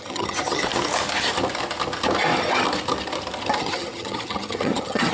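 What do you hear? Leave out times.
A small wire whisk beating quickly against a ceramic bowl, stirring starchy pudding powder and sugar into cold soy milk: a rapid, steady clatter and scrape.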